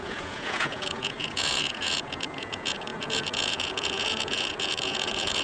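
Car driving at highway speed, heard from inside the cabin: steady road and engine noise, with a short knock about half a second in and a harsh hiss joining about one and a half seconds in.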